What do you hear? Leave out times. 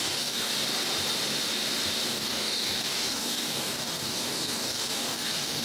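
Tofu production-line machinery running with a steady hiss and a high steady whine.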